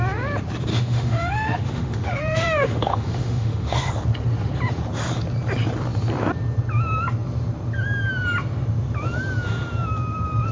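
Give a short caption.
Boxer dog in labour whining.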